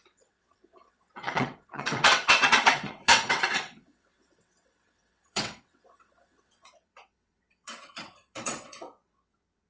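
Dishes being hand-washed at a stainless steel sink: bursts of splashing and clattering, loudest from about one and a half to four seconds in, then a single sharp knock and a few more clinks near the end.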